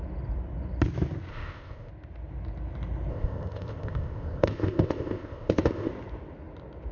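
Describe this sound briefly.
Fireworks going off in rapid volleys of sharp pops and crackles.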